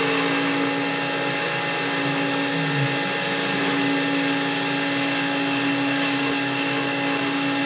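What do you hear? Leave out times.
Wood lathe running with a steady motor whine while a turning tool scrapes and cuts shavings from a spinning wooden goblet.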